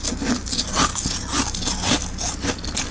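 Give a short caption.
Close-up, crisp crunching of freezer frost being chewed.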